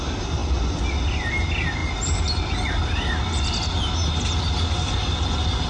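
Several short bird chirps and whistled calls, between about a half and four and a half seconds in, over a steady low rumble and a faint steady high hum.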